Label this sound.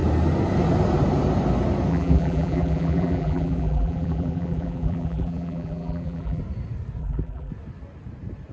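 garbage truck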